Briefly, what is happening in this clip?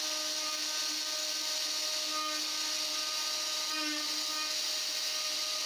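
Mini CNC router's 500 W spindle running steadily as its D4 R1 bit carves a wooden relief. A steady high whine and cutting noise.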